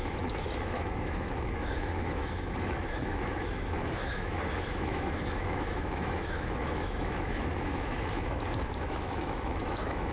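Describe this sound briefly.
Wind buffeting a bike-mounted GoPro microphone as a road bike is ridden, a steady heavy rumble over the hiss of tyres rolling on coarse tarmac.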